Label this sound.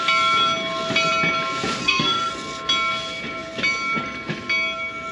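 steam locomotive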